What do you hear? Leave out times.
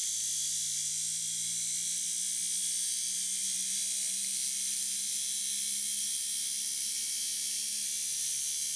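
Pancake-type electric motor running, its flat rotor disc spinning with a steady buzzing whir over a high hiss.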